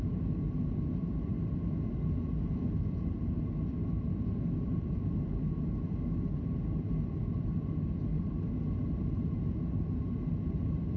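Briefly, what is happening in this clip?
Boeing 737-800's CFM56-7B turbofan engines at takeoff thrust, heard from the cabin over the wing: a deep steady rumble with a thin steady whine above it, through the takeoff roll and lift-off into the climb.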